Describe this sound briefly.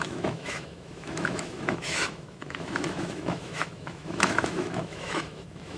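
Hands scooping, sifting and crumbling dry cement powder: a gritty rustling and pouring hiss, broken by irregular short crunching strokes as fingers rake through the powder.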